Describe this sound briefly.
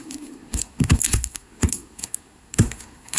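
Nylon mesh fidget tube with a marble inside being squeezed and rubbed between the fingers.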